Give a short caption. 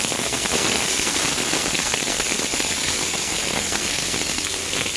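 Loud rain falling on an umbrella overhead and on the street, with cars driving past on the wet road.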